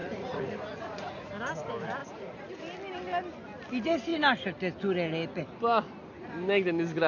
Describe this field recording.
atmosphere of the market with tree dialogues between urban customers and farmers